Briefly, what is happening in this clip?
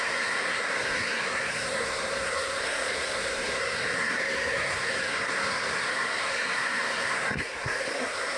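Hair dryer blowing steadily.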